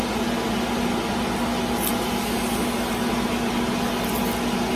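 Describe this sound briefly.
Steady low hum over a faint even hiss.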